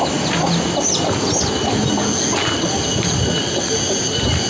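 Countryside ambience: a steady high drone of cicadas, with scattered short bird calls over it.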